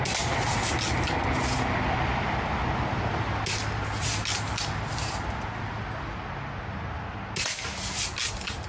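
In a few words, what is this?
BB gun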